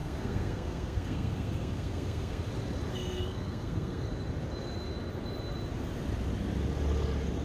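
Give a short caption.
Steady rumble of road traffic and wind noise while riding along a busy city street on a moving vehicle.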